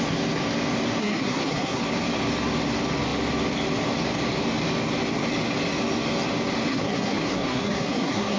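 Steady hum of running machinery: several low tones under an even hiss, with no change in pitch or level.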